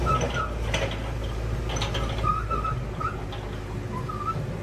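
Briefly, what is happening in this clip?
Tractor engine running steadily.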